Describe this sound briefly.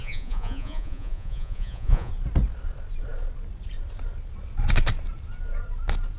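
Sharp crackles and clicks as bare wire ends are touched together while an air cooler motor's speed leads are tested on mains power, over a low steady hum. Birds chirp faintly in the background.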